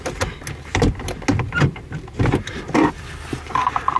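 Plastic center-console trim panel of a 2015 Toyota Camry being pried up: its retaining clips unsnap and the hard plastic clicks and knocks several times, with a short squeak near the end.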